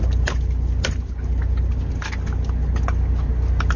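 Boat engine running with a steady low hum, with a few short clicks and knocks over it.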